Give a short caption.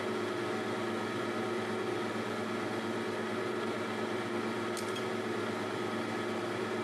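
Lathe and tool post grinder machinery running steadily, a dense whine of several steady motor tones.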